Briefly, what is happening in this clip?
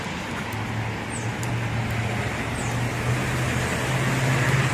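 Steady street traffic noise, with a low hum that comes and goes.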